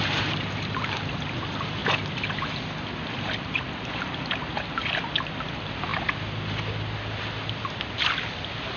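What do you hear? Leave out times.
A lift net being raised out of a river.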